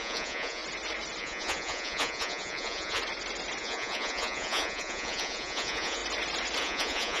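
An engine running steadily under a broad, even rushing hiss, with a few faint clicks scattered through.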